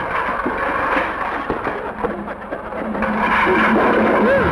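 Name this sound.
audience laughter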